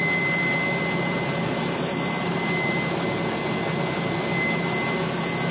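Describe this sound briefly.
2007 Condor garbage truck's engine idling steadily.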